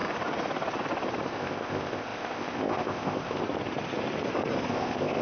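Steady noise of a UH-60 Black Hawk helicopter running, with a crowd talking over it and one sharp click a little under four and a half seconds in.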